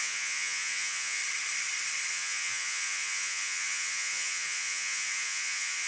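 Ninja Foodi pressure cooker venting steam through its pressure-release valve in a manual quick release: a loud, steady hiss.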